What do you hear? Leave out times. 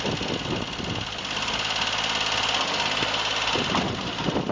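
Mitsubishi MT1601D compact tractor's small diesel engine running as the tractor is driven and turned, its engine note shifting a couple of times.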